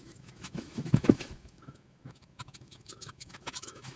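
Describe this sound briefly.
Irregular clicks, taps and light clatter of plastic battery-casing parts, metal terminals and small tools being handled as a replacement circuit board is fitted into a cordless tool battery pack.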